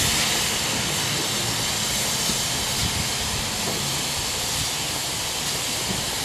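Steady hiss of steam escaping from GWR 5700-class pannier tank locomotive No. 3650, with no exhaust beats.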